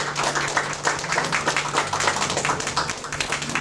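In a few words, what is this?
applause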